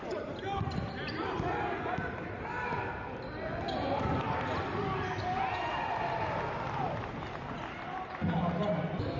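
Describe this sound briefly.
Basketball game sound in a gym: players and spectators calling out, with a basketball bouncing on the hardwood floor, echoing in the large hall.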